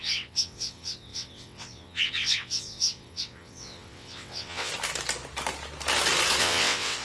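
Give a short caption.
Pet budgerigar giving a rapid string of short, sharp chirps, its angry voice.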